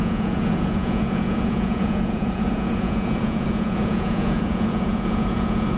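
Steady engine and road drone inside the cabin of a Toyota Land Cruiser 60 Series driving at highway speed, with a thin steady whine above it.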